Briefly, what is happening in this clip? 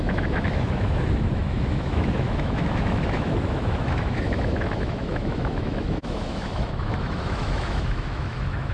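Airflow buffeting the camera microphone of a paraglider in flight.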